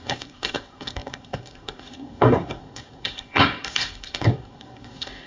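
Oracle cards being shuffled and handled while one is drawn from the deck: a run of soft clicks and flicks, with three louder clicks about two and a half, three and a half and four and a half seconds in.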